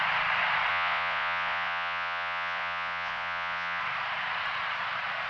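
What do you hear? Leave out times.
Steady city traffic noise from a road crowded with motorcycles and a bus, engines and tyres blending into one continuous sound.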